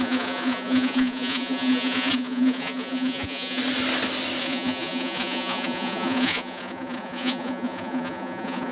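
Steady hum of a Roslagsbanan X10p electric train's onboard equipment while it stands at the platform, with a burst of hissing about three seconds in and a few light clicks a little later.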